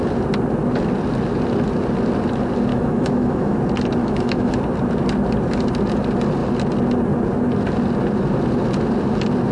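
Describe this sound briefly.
Steady driving noise of a car heard from inside the cabin: engine and tyre hum on a wet road, even in level throughout.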